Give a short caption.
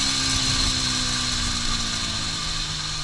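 Aprilia RS4 125's single-cylinder four-stroke engine heard from the rider's seat, under heavy wind noise on the microphone.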